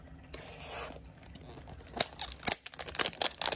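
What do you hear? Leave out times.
Clear plastic wrap being torn and peeled off a trading-card hanger box.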